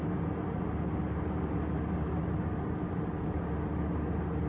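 Steady drone of a jet airliner's cabin in flight: turbofan engine and airflow noise with a low, even hum.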